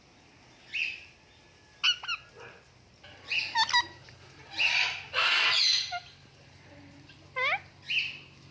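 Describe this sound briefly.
Alexandrine and Indian ringneck parakeets calling: short chirps and squawks, some sliding in pitch, coming one at a time at irregular intervals with quiet gaps between.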